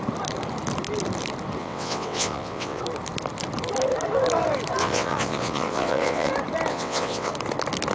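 Distant shouts and calls of players on the pitch, clearer in the second half, over a steady outdoor background with scattered sharp ticks and one louder knock about three and a half seconds in.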